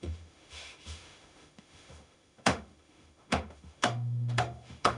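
Wall switches clicking several times in a row, sharp single clicks about a second apart. About four seconds in, a steady electrical hum starts as something switched on begins to run.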